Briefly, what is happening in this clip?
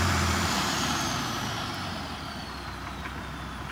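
Farmall 1066 tractor's turbocharged six-cylinder diesel running steadily under load while mowing, with a high whine over the engine sound.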